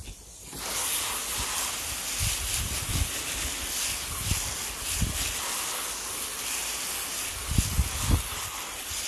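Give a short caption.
Hand brush scrubbing a wet rubber tire sidewall with quick back-and-forth strokes.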